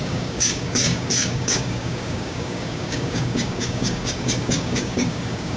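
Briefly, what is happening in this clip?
Black felt-tip marker drawing short strokes on paper, faint.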